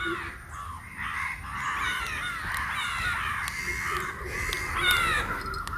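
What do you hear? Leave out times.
Crows cawing among busy, overlapping calls of other birds.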